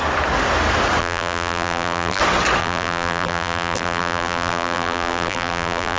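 Steady low rumble of a car engine and street traffic, with a few scattered footsteps.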